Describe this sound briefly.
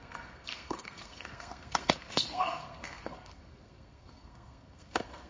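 Tennis balls struck by rackets and bouncing on a hard court.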